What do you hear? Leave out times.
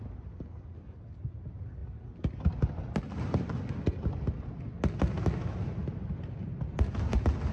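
Aerial fireworks going off.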